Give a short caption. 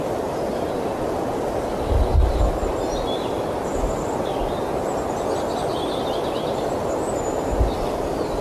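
Wild birds giving scattered short, high chirps and trills over a steady rushing background of outdoor noise.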